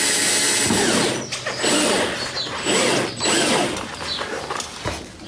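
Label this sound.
drill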